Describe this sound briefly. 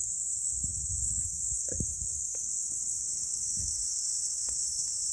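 Steady high-pitched buzzing of an insect chorus, in two high bands that hold without a break, over faint low rustling with a few light ticks.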